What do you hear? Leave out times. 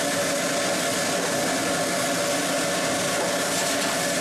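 Steady mechanical drone: an even, unbroken hum with noise over it, holding the same level throughout.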